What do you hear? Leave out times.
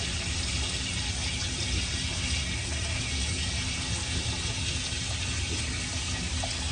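Water running steadily from hoses into aquarium tanks being topped off, with a low hum underneath.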